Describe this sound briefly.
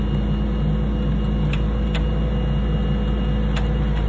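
Kubota SVL90 compact track loader's diesel engine running steadily as it pushes a grader box attachment across the dirt pad, with occasional light clicks and a faint high steady whine.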